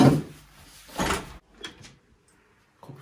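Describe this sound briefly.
A wooden apartment door being handled and opened.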